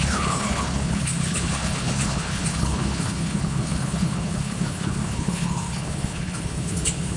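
A steady low motor-like hum in the background, with a few faint short high calls and a scatter of light clicks near the end.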